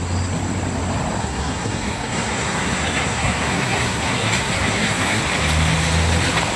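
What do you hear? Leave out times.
Outdoor ambience: a steady high-pitched drone under an even hiss.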